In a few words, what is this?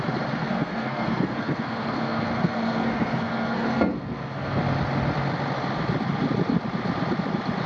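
dump truck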